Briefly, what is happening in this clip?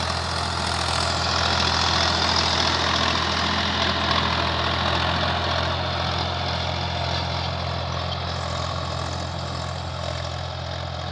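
Swaraj 855 tractor's three-cylinder diesel engine running steadily under load while pulling a cultivator through the soil. It grows fainter as the tractor moves away.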